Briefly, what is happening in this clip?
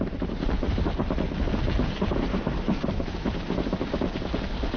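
Steady rumble of wind buffeting the microphone of a camera on a moving bicycle, with road noise underneath.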